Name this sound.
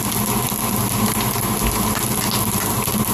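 frying pan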